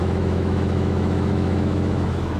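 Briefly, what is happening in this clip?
Caterpillar diesel of a Peterbilt 362 cabover semi running under load at road speed, a steady deep engine note.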